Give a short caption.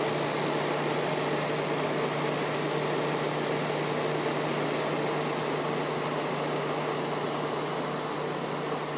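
A switch click.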